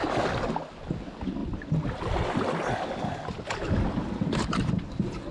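Canoe paddle strokes: the blade splashing and swishing through the water in uneven surges, with a couple of sharp clicks about four and a half seconds in.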